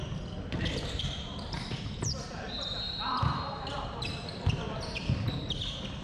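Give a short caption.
Basketball game on a hardwood court in a large, echoing gym: the ball bouncing, short high squeaks from sneakers, footfalls, and players calling out.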